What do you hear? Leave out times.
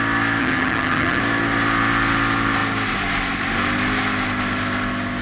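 Quad bike (ATV) engine running under way on a dirt track.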